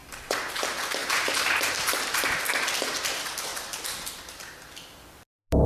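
Audience applauding: clapping starts about half a second in, then dies away over the next four seconds.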